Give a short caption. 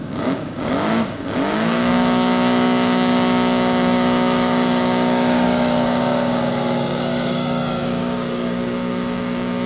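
Brushless electric motor and propeller of a radio-controlled Hawker Hurricane model plane whining in flight. It holds a steady high throttle for a long stretch.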